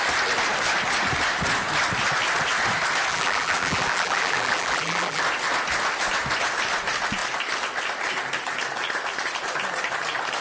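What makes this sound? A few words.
applause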